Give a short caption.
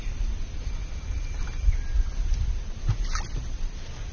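Low, uneven rumble of wind buffeting the microphone, with a few faint clicks and taps while a fishing handline is pulled in by hand.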